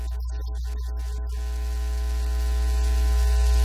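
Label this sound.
mains hum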